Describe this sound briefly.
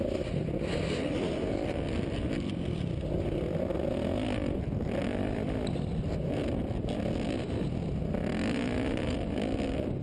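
Dirt bike engine revving up and dropping off again and again under hard riding, heard from the rider's helmet camera, with bursts of wind rush on the microphone.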